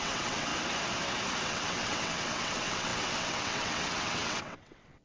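Loud, steady rushing engine and wind noise inside a light aircraft's cockpit in flight. It cuts off abruptly near the end, leaving a quieter steady hum.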